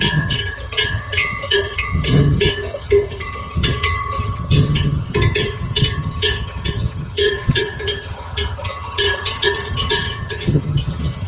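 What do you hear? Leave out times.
Cowbells on grazing cattle clanking irregularly and almost without pause, several bells of different pitches. Gusts of wind rumble on the microphone.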